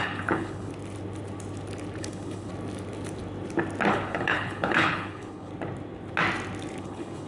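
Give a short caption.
Gloved hand pressing and turning raw fish fillets in an oily liquid marinade in a glass baking dish: short wet squelches and slaps, scattered, with quiet gaps between them.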